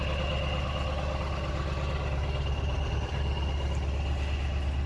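1999 Ford F-350's 7.3 L Power Stroke turbo-diesel V8 idling steadily with an even diesel clatter, shortly after a cold start.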